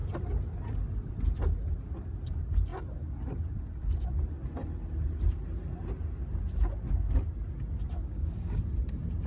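Steady low rumble of a car's engine and tyres heard from inside the cabin while driving on a snow-covered road, with scattered faint clicks.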